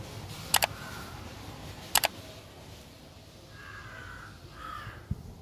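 Two sharp double clicks about a second and a half apart, then a bird calls twice in the background, over a low steady hum.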